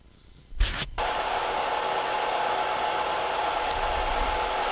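A click about a second in, then a steady whirring hiss with a faint hum: an 8 mm film projector running.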